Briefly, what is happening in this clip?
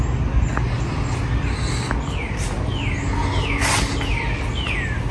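A bird calling.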